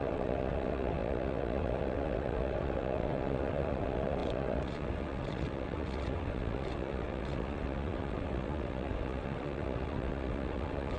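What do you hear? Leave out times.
Steady rush of airflow and engine noise inside a KC-135 tanker's boom operator pod in flight, with faint brief ticks scattered through.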